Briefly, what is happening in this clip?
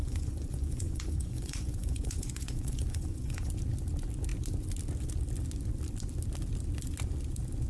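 Wood campfire crackling: a constant scatter of small snaps and ticks over a low steady rumble, with a few louder pops.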